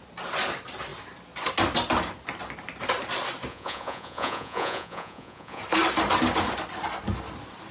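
Rustling and knocking as things are handled and moved about, in several short bursts. The loudest come about two and six seconds in.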